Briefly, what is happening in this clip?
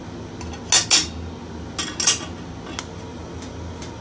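TIG tack-welding a small sheet-steel box on a steel welding table: a few short, sharp metallic clinks.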